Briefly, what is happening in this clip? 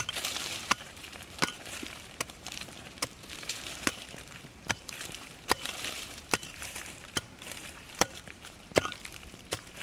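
Small hand pick chopping into loose soil.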